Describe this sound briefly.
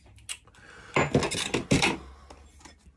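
A steel cold chisel set down into a galvanised steel toolbox.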